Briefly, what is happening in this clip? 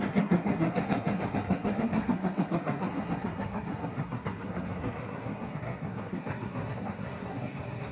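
LMS Black Five 4-6-0 steam locomotive 44871 working hard past, a rapid, even beat of chimney exhaust.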